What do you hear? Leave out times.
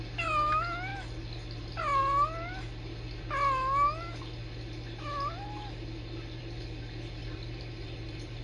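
Kitten calling.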